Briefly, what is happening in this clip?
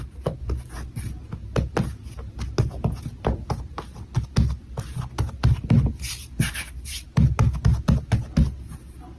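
Hands patting and pressing a ball of soft yeast dough flat on a floured silicone baking mat.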